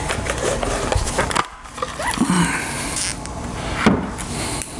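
Plastic housing of a Ryobi 40V lithium-ion battery pack being pried and pulled apart: scraping and creaking plastic with many small clicks, a sharp snap about one and a half seconds in and a louder one about four seconds in as the case halves come apart.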